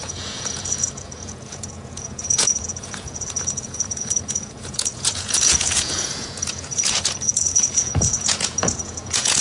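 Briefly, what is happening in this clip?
Small bell on a Russian Blue kitten's collar jingling on and off as the kitten pounces and bats at a feather wand toy, with scattered light knocks and rustles.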